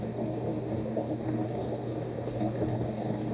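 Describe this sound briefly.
Aquarium filter running: a steady rush of pouring, splashing water over a constant low hum.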